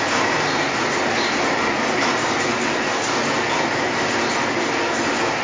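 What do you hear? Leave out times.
Homemade gas-fired heater with a Stirling engine running: a steady, loud noise with faint irregular ticking over it.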